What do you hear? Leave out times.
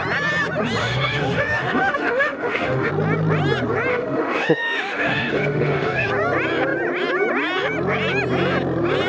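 A clan of spotted hyenas calling all at once: a dense chorus of many overlapping rising and falling cries.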